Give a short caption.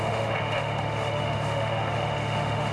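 Internal-combustion engine and geared drivetrain of a two-foot-gauge geared locomotive, heard from underneath as it rolls along the track.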